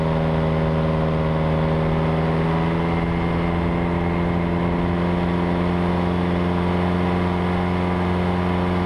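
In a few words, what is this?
aircraft engine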